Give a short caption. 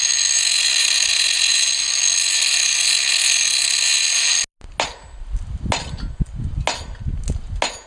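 Electric angle grinder running steadily against the cast-iron intake/exhaust manifold of a Mercruiser 3.0 engine, trying to cut through a seized, broken-off bolt.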